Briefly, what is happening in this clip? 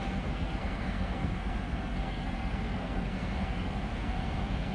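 Tokyo Metro 02 series subway train running through the tunnel, heard inside the car: a steady rumble of wheels on rail with a motor whine that slowly sinks in pitch, and scattered sharp clicks from the track.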